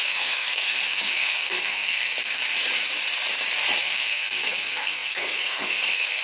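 Carrot sticks and coconut–poppy seed paste sizzling steadily in oil in a wok over a low gas flame. A spatula scrapes and stirs through them every second or two.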